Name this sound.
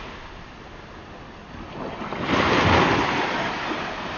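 ocean waves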